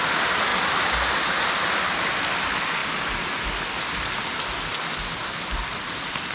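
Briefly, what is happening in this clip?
Steady rush of flowing water, broken by three short drops to silence.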